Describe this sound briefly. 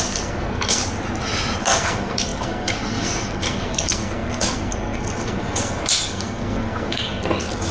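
Eating sounds: a metal spoon clicking and scraping against a metal tray of rice, many short irregular clicks over a steady background hum.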